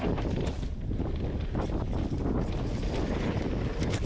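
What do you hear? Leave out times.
Wind rushing over an action-camera microphone on a mountain bike riding fast down a dirt singletrack, mixed with tyre rumble and frequent short clicks and rattles from the bike over bumps.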